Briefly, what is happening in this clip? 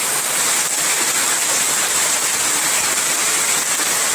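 Heavy rain pouring down steadily.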